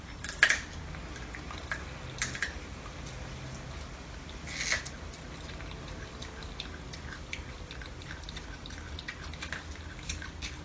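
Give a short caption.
Chihuahuas chewing raw chicken frames, their teeth crunching through the raw bone in a steady run of small cracks and crunches.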